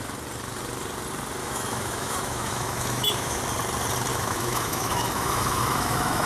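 Diesel-electric locomotive engine running with a steady low hum, slowly getting louder as the locomotive draws nearer. A short sharp click about halfway through.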